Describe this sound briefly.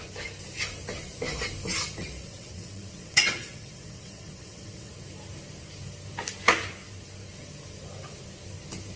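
Minced garlic frying gently in butter in a nonstick wok, with a wooden spatula scraping and knocking against the pan.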